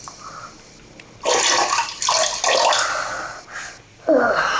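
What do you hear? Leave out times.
Water splashing in three short bursts.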